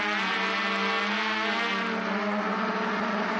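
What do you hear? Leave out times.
DJI F550 hexacopter's six electric motors and propellers buzzing steadily, close up, as the drone lifts off.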